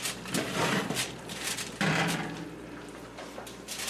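Foil-covered metal baking pan being pulled out along a wire oven rack with an oven mitt: scraping and clattering of pan on rack, with a sharper knock about two seconds in.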